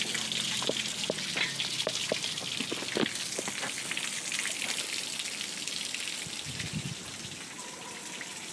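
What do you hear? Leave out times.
Water from a garden hose splashing and hissing around an outboard motor's lower unit, with no engine running.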